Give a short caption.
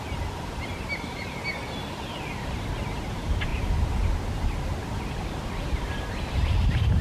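Small birds calling across a marsh: scattered short chirps and quick falling notes.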